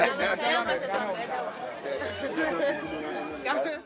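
Several people talking at once, overlapping chatter with no other sound standing out.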